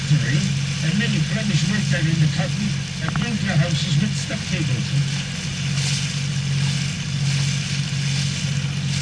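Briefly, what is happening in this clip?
Engine of a small canal tour boat running steadily under way, a constant low drone.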